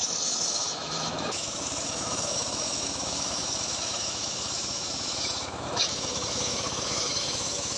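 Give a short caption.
Homemade table-mounted circular saw ripping mahogany lengthwise, several cuts one after another, with the blade easing briefly between passes.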